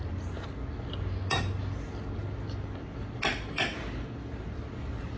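Cutlery clinking against a plate during a meal: one sharp clink about a second in, then two more close together near three and a half seconds in.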